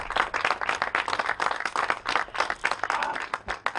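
A small group of people applauding: quick, uneven hand claps.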